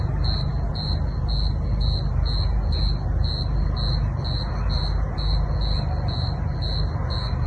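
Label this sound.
cricket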